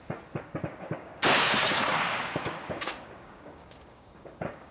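A single shot from a 7x57 mm Mauser 93/95 bolt-action, about one and a half seconds in, the loudest thing by far, its report dying away over about a second. It is followed by a few sharp metallic clicks as the bolt is worked.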